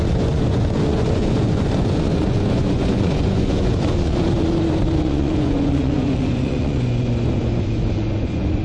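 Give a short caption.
2012 Kawasaki ZX-6R's inline-four engine running on track under heavy wind rush on the helmet microphone.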